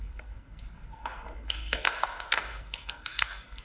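Handling a roll of butyl sealing tape: a run of irregular crinkly rustles and sharp little clicks as the tape is cut and its backing is peeled off.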